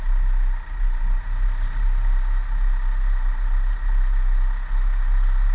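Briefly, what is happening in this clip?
Vehicle engine running as it drives slowly along a rutted dirt lane.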